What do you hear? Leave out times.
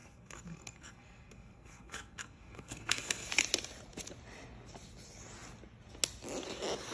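A sheet of printer paper is folded and creased by hand. It rustles and crinkles as it is lifted and bent.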